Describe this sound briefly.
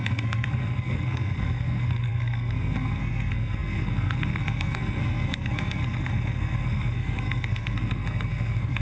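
De Havilland Canada DHC-2 Beaver's Pratt & Whitney R-985 nine-cylinder radial engine and propeller droning steadily, heard from inside the cockpit during the descent to a water landing.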